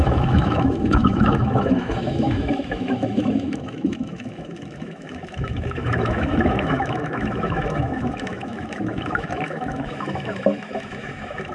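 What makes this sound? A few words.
underwater bubbles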